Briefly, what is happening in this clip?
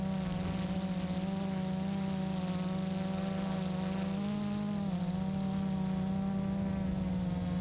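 Blade 350 QX quadcopter's electric motors and propellers, heard from its onboard camera: a loud, steady hum whose pitch wavers and dips briefly a few times as the throttle changes in flight.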